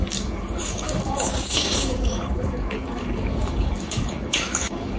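Close-up mukbang eating sounds: wet chewing and lip smacks on mutton and rice, with the squish of rice being pressed in the fingers. The loudest burst of smacking comes a bit over a second in.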